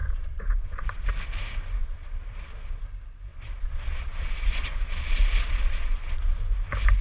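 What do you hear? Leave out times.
Mountain bike descending a rough gravel trail: tyres crunching over loose stones, with many sharp clicks and rattles from the bike over the bumps. A steady low wind rumble on the microphone runs underneath.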